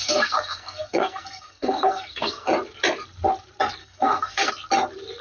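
Cashews and raisins frying and sizzling in hot oil and ghee in a non-stick wok. A steel spoon stirs them, knocking and scraping against the pan two or three times a second.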